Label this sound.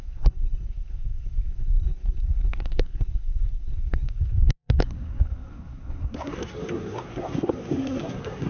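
pigeon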